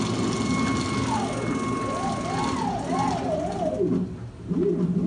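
Stepper motors of a Trucutcnc 4x8 CNC plasma table whining as the gantry jogs the torch carriage across the table. The pitch rises, holds steady, then falls, runs into a warbling stretch of short rising and falling tones, and a second run of rising and falling tones starts near the end.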